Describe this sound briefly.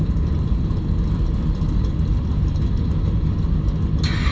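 Vintage Chevrolet race car's engine idling steadily, heard from inside the cockpit with the car standing still.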